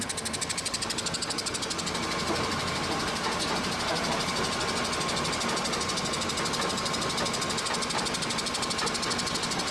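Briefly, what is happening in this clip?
DoAll 2613-2 vertical band saw running with no load, its band wheel spinning, giving a steady mechanical hum with a faint whine.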